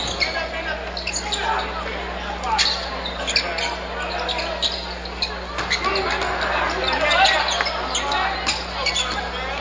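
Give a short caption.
A basketball dribbling on a hardwood gym floor as a series of sharp bounces, over the chatter and calls of spectators in a large, echoing gym.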